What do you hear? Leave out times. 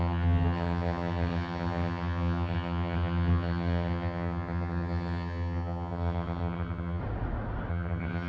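Irish Rail 071 class diesel locomotive's EMD two-stroke V12 engine running under load as it hauls a laden spoil train away, with the wagons rumbling over the track. The sound slowly fades as the train draws off.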